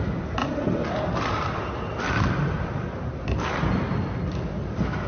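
Sports-hall ambience in a pause between badminton rallies: scattered light thumps and taps, several over a few seconds, over a low steady background.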